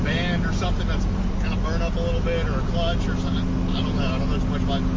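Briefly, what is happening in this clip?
Cammed 5.3 L LS V8 pickup heard from inside the cab while driving, with steady road noise.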